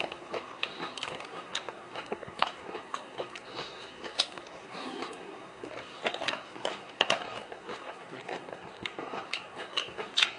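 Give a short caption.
A person chewing and crunching mouthfuls of salad vegetables, with many small clicks as a plastic fork picks at the food in a plastic bowl.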